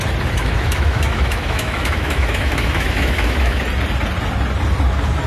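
Diesel tractor engines running close by with a steady low throb.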